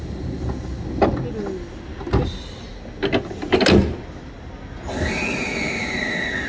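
Electric train's doors sliding shut, with a few clicks and a loud thump about three and a half seconds in. About a second later the train's motors start up with a high whine that slides down in pitch as it begins to pull away.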